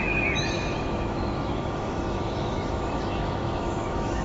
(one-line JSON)
{"title": "Wellington Sq., Oxford, UK - early birds, ventilation, night", "date": "2014-03-13 03:45:00", "description": "for some reason, blackbirds started to sing deep at a cold and foggy night.\nAfter a minute, a ventilation from an opposite basement started to hum.\n(Sony PCM D50)", "latitude": "51.76", "longitude": "-1.26", "altitude": "65", "timezone": "Europe/London"}